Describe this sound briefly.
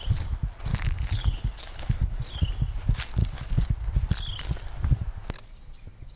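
Footsteps of someone walking while holding the camera, heard as a run of low thuds and rumble on the microphone.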